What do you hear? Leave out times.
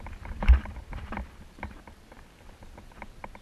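Bicycle rolling over a rough gravel and broken-asphalt track: irregular clicks, rattles and knocks from the bike, with a low rumble underneath.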